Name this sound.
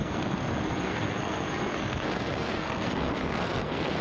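rc plane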